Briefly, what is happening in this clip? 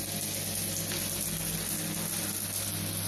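Shower spray running steadily, water hissing down onto a tiled shower floor and a wet dog.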